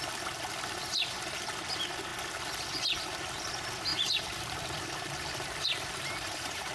Greystoke, Cumbria, UK - Johnby spring morning
I woke up to hear the lovely sound of birds outside in the trees. I opened the window, and then the sound of those birds mixed with the din of the fountain in the garden mingled together while I stood and listened. There was a pheasant too. Naiant X-X microphones with little windjammer furries, and Fostex FR-2LE
England, United Kingdom, 6 June 2013